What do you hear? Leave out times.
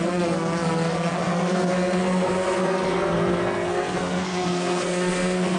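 Several Pony Stock race cars' four-cylinder engines running together on a dirt oval, their pitch rising and falling over and over as they accelerate down the straights and lift for the turns.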